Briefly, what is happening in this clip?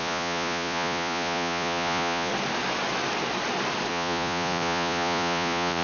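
Heavy rain pouring down on roofs, trees and a flooded road, a dense, steady hiss.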